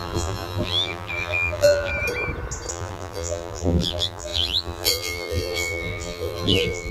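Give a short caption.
Large metal cowbells on cows' collars clanking and ringing irregularly as the cows move and graze.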